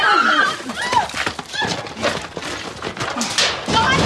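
A physical struggle: men's shouts and strained cries, with scuffling feet and scattered knocks and bumps.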